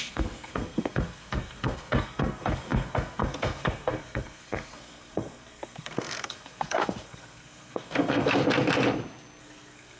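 Heavy boot footsteps on wooden stairs and floorboards, a fast run of thuds about four a second, then a few slower steps. A little before the end comes a rattling scrape, as of a door bolt being drawn.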